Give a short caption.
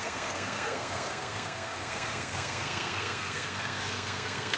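Street traffic.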